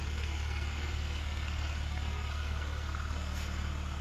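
1995 Rover Mini Mayfair's 1275 cc A-series four-cylinder engine idling steadily, an even low hum. There is a faint click about three and a half seconds in.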